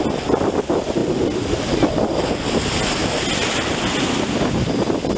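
Ocean surf breaking and foaming water washing in over sand, a steady loud rush, with wind buffeting the microphone.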